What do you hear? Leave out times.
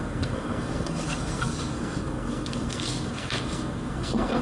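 Scattered light clicks and knocks of PVC pipe fittings and a cardboard paper roll being handled and fitted into plastic brackets on the edge of a wooden workbench.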